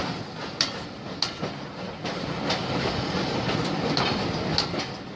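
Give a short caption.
Train of passenger coaches rolling slowly past close by, the wheels clicking over the rail joints.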